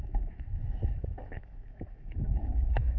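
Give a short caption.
Underwater sound picked up by a camera held by a snorkeler: a low, muffled water rumble with bursts of bubbling and gurgling.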